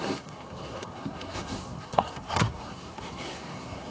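Steady hiss of a car cabin with the engine running and the air vents blowing, broken by a few short rustles and knocks, about a quarter second in and again around two to two and a half seconds in, as plush dice hanging from the rear-view mirror are handled.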